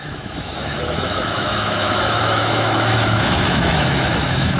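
John Deere 3650 tractor's six-cylinder diesel engine running as the tractor drives closer, growing steadily louder, with a steady low engine note.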